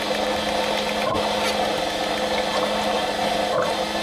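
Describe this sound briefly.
Underwater ambience.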